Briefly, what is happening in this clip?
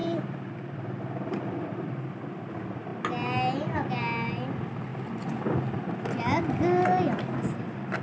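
A young child's high voice exclaiming and babbling at intervals over a steady low hum.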